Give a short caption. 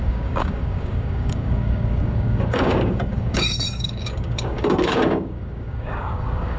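Rollback tow truck's engine running steadily under clanks and a short metallic squeal of metal scraping.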